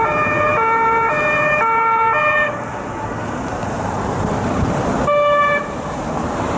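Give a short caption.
French police two-tone sirens, several at once and out of step, alternating high and low notes over road traffic.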